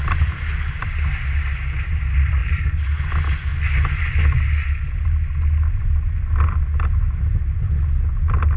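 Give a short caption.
Jeep Wrangler JKU Rubicon's engine running with a steady low drone as it crawls along a dirt trail. Irregular bursts of hiss and crackle from the tyres on dirt and leaves and wind on the microphone sit over it.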